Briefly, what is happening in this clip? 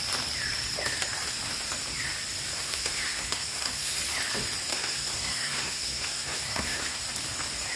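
Rainforest insects droning steadily at a high pitch.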